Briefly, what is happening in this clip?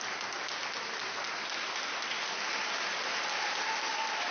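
A large audience clapping steadily in a hall.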